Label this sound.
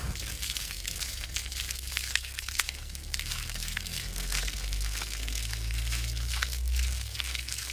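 pouring water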